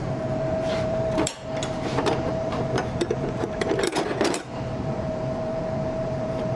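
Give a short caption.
Steel combination wrenches clinking and rattling against each other as hands rummage through a tool chest drawer, in two spells of clatter.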